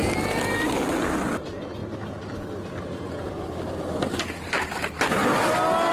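Skateboard wheels rolling over concrete, the rolling noise dropping abruptly about one and a half seconds in, with a few sharp clacks of the board near the end.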